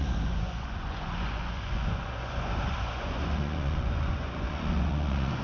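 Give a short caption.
Diesel engine of a front-end loader running steadily under load as it pushes a steam locomotive around on a turntable.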